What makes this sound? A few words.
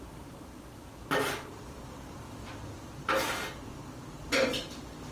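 spatula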